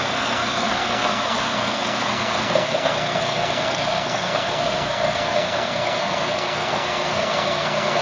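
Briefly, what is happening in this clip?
Food processor motor running steadily at full speed, its blade chopping a ground beef, bacon, onion, herb and egg mixture into a paste.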